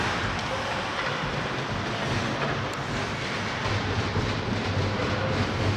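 Steady rumbling, hissing noise of ice-hockey play in a large, mostly empty arena, with skates working on the ice.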